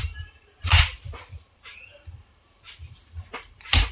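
Metallic clicks and clacks of an unloaded Ithaca 1911 .45 pistol as its slide is worked by hand. There are a few quick clicks at the start, a sharp clack about half a second in, which is the loudest, and another clack near the end.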